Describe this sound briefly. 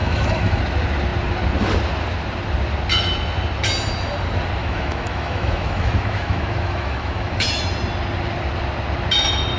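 Class 060-DA diesel-electric locomotive's Sulzer 12LDA28 engine running with a steady low rumble as it pulls away.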